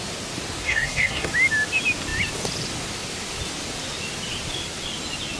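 A small songbird chirping short, quick notes that slide up and down, a burst of them in the first half and fainter warbling later, over a steady rush of wind through the grass.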